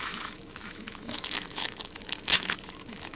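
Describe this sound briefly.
Foil wrappers of baseball card packs being torn open and crinkled by hand: a rapid, irregular run of crackles and rustles, the sound of packs cracking.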